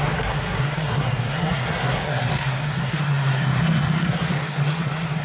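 Steady low background hum with a few faint small metallic clicks from a screwdriver and small parts on an iPhone 5S screen assembly.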